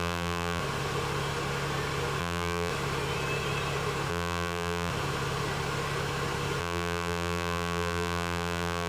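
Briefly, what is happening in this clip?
Steady engine and drivetrain hum heard from inside an Alexander Dennis Enviro400 double-decker bus, a low drone that holds even throughout.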